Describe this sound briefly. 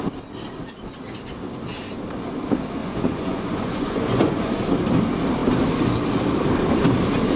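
Narrow-gauge log train rolling on the rails with wheel clatter, its wheel flanges squealing on and off on a curve.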